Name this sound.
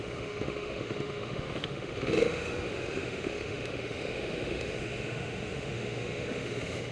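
motorcycle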